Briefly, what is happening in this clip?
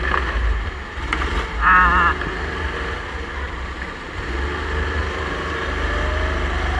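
Racing kart engine heard onboard, running under load with its pitch rising in long sweeps as it accelerates and falling back as it slows for corners.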